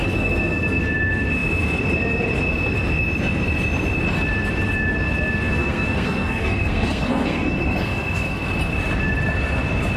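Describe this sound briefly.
Freight cars of a slow-moving train, boxcars and tank cars, rolling past with a steady low rumble of wheels on rail. A high steady squeal from the wheels holds through most of it, with shorter squeals coming and going.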